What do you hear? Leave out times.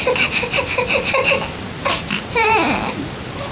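Two-month-old baby cooing and babbling: a run of short, quick coos.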